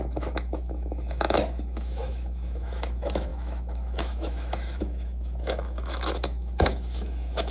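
Cardboard box being handled while fingernails scratch and pick at its sticker seal, with irregular small scrapes and clicks and a few louder knocks of the box, the loudest near the end.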